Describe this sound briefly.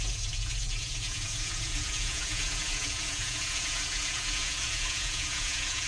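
Batter-coated apple rings deep-frying in hot oil in an aluminium kadai.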